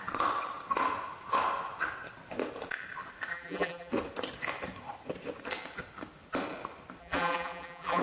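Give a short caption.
Close-miked biting and chewing of pieces of a baked-clay gullak (terracotta money bank): dense, irregular crunches and crackles.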